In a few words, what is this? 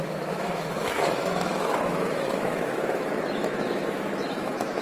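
wheels rolling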